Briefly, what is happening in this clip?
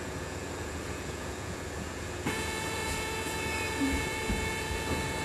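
Interior of a Wright Electroliner battery-electric double-decker bus: a steady low rumble.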